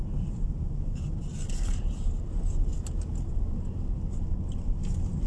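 Car driving along a road, its steady low engine and tyre rumble heard from inside the cabin, with small rattling clicks over it.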